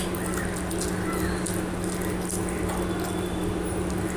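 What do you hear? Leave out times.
Eating by hand: fingers mixing rice and curry on a steel plate and chewing, with scattered small clicks over a steady low hum. Faint repeated high chirps come in two short runs.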